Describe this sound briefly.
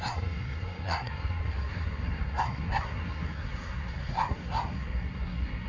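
A small dog giving short, high yips, about a dozen scattered through, some single and some in quick runs of two or three, over a steady low rumble.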